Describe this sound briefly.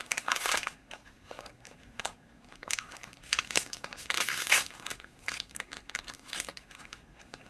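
A crinkly plastic blind bag being opened and crumpled by hand.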